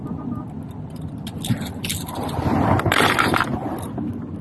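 Fishing tackle being handled while a lure is changed: small clicks, scrapes and rattles, with a burst of sharp clicks about three seconds in.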